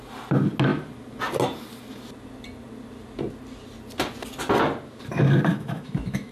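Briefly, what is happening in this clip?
A few scattered taps.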